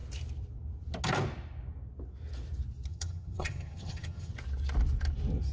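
Plastic clicks and knocks as engine hoses and connectors are worked loose by hand, with one louder clatter about a second in, over a low steady hum.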